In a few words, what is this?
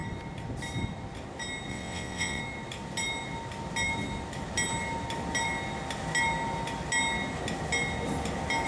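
diesel locomotive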